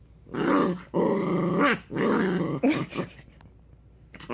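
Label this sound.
dog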